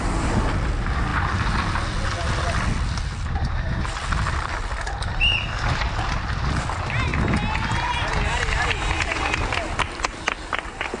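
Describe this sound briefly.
A Commençal Meta SX mountain bike racing downhill at speed.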